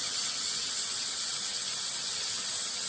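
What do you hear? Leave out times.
Angle grinder's abrasive disc grinding the steel teeth of a spiral bevel pinion gear, a steady high-pitched grinding whine.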